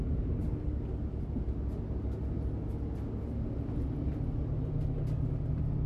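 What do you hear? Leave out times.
Inside a city bus on the move: steady engine and road rumble.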